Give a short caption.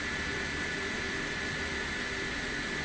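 Steady whirring hiss of a small fan or blower, with a constant high whine on top and no change in speed.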